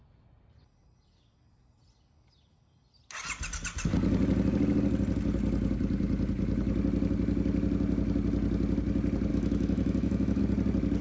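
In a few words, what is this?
motorcycle engine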